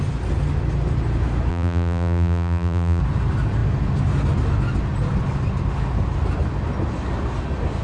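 Steady low rumble of passing vehicles, a little louder in the middle, with no distinct clanks or squeals.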